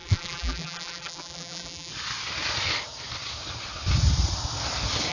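Bull float gliding over wet concrete, soft hissing swishes as the float is pushed out and drawn back across the slab. A low rumble comes in past the halfway point.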